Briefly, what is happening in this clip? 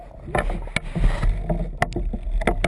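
Muffled underwater water noise picked up through a GoPro's waterproof housing, uneven with a low rumble and a few sharp knocks.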